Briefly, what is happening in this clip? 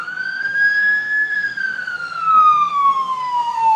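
Emergency vehicle siren wailing in a slow rise and fall.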